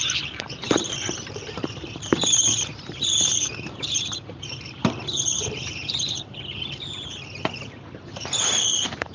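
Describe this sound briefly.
A flock of budgerigars chattering: many quick, overlapping high chirps and warbles without a break, with a few light knocks.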